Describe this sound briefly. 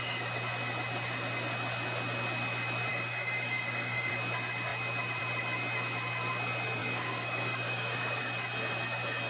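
Bandsaw running and cutting through a quilted maple neck blank: a steady motor hum with a thin high whine over the rasp of the blade. It comes in suddenly and holds steady.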